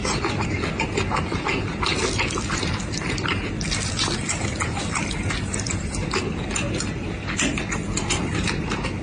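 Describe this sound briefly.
Close-miked mukbang eating of instant noodles: steady wet chewing.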